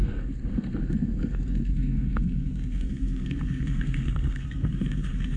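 Muffled, steady low rumble picked up by a camera held underwater, with scattered faint clicks and ticks.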